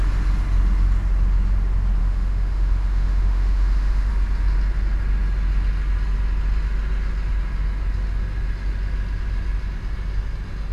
Kidricevo, Slovenia - disused factory resonance 2
another vantage point from further down the same passageway. from there the side wall of the factory had already been removed, hence more sounds from outside reached the microphones.